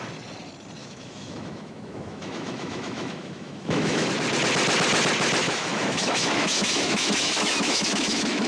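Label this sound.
machine gun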